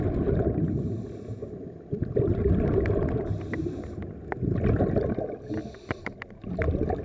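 Scuba regulator breathing underwater: about four breaths, each a rumbling burst of exhaled bubbles followed by a short hissing inhalation. Scattered sharp clicks come in between.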